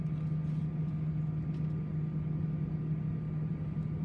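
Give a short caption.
Airbus A319-111's CFM56 turbofan engines running at low thrust, heard inside the passenger cabin as a steady low hum with a thin steady whine.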